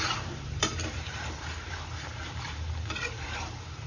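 Mutton curry being stirred and turned in a kadhai with steel tongs: metal scraping through the thick onion masala over a faint frying sizzle, with one sharp click of the tongs against the pan just under a second in.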